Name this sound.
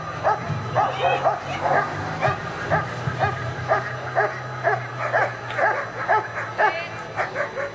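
dog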